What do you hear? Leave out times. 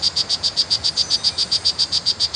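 Tropical rainforest frog and insect chorus fading in: a fast, steady high-pitched trill throughout.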